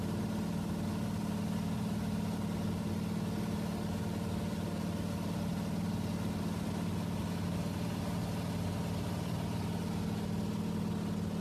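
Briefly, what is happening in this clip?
Floatplane's propeller engine running at full takeoff power, heard from inside the cockpit as a loud, steady drone.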